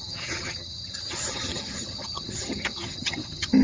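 Crickets chirring steadily, with short wet clicks of chewing and lip-smacking from people eating roast chicken by hand. A brief low sound near the end is the loudest moment.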